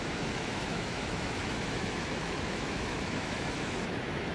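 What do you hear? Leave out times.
A mountain river swollen by typhoon rain, running fast and high: a steady, dense rush of water with no breaks. The strength of the current is what the sound shows.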